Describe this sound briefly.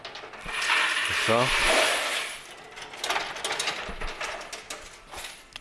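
Coin pusher arcade machine running: coins clinking and dropping with mechanical clicking.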